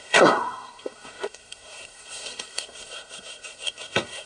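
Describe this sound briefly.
A knife working through a raw lamb carcass on a wooden board: scattered small clicks and scrapes.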